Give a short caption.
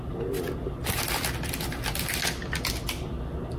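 Mouth sounds of a person chewing a bite of milk chocolate.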